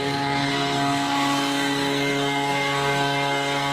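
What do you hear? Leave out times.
Handheld leaf blower running at a steady whine, blowing water off a freshly washed car.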